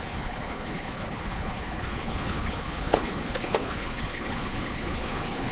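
Steady wind rumbling on the camera microphone in the storm's gusty winds, with two sharp knocks about two and a half seconds in.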